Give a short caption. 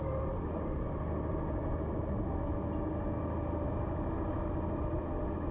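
Honda Gold Wing DCT's flat-six engine running at a steady cruise, with wind and road noise, heard from the rider's seat.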